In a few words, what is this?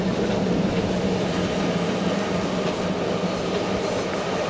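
train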